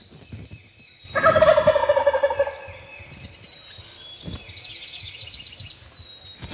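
A wild turkey tom on the roost gobbles once, a loud rattling call about a second in that lasts about a second. A fainter, fast, high trill from a smaller bird follows.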